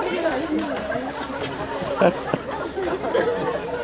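Several voices talking over one another in indistinct chatter, with a brief sharp knock about two and a half seconds in.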